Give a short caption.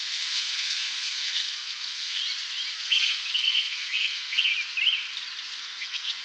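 Dawn chorus of songbirds, with chirps, calls and runs of quick repeated notes over a steady background hiss.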